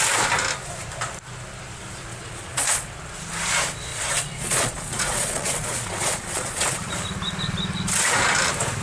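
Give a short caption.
A hand-lever veneer cutter chopping through dry waste veneer sheets.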